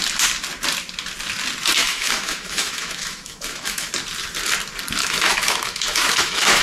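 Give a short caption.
Clear plastic packaging bag crinkling and rustling as it is handled and opened by hand, with a steady run of sharp crackles.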